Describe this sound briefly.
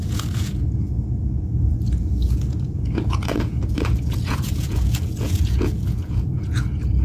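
Freezer frost being bitten and chewed close to the microphone: irregular soft crunches and crackles.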